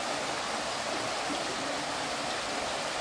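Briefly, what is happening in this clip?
Water from an ornamental fountain splashing and falling into its basin, a steady, even rush without a break.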